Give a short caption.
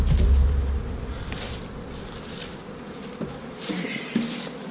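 Honey bees buzzing around their hives, stirred up and defensive after their hives were moved.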